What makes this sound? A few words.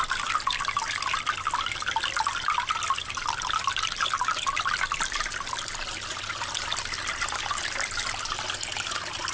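flowing water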